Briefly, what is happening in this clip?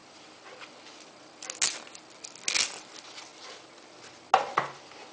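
Handling noise from a fixed-blade knife in a black fabric sheath being picked up and turned in the hand: a handful of separate short knocks and rustles.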